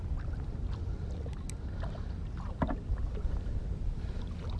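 Steady low rumble aboard a small fishing boat, wind and water against the hull, with scattered light clicks and one louder knock about three seconds in.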